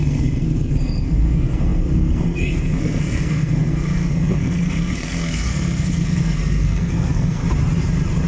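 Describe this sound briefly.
Steady low rumble of a car driving in dense city traffic, heard from inside the car.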